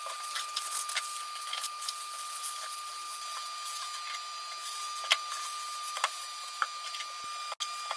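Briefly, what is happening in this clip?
Tissue paper and cardboard being handled while wrapping ceramic bowls: rustling and crinkling with frequent small clicks and taps. A faint steady whine runs underneath.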